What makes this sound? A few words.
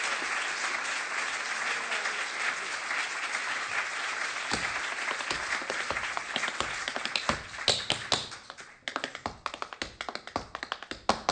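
tap shoes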